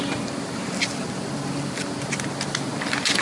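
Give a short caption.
A dog and a cat wrestling on wooden deck boards: faint scattered clicks and scuffles of claws and paws on the wood.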